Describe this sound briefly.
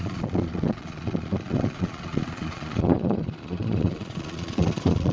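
Mahindra diesel tractor engine idling, a steady knocking chug.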